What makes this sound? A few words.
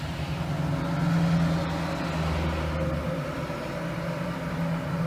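locomotive engine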